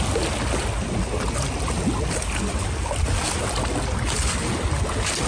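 Wind buffeting the microphone in a low, fluttering rumble over a steady hiss of small lake waves lapping the rocky shore, with a few short crackles near the end.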